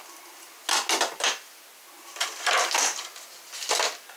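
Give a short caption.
Screwdriver and hands working a three-prong wall outlet.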